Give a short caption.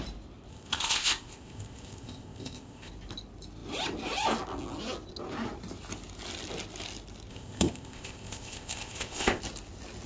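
Unpacking and handling noise.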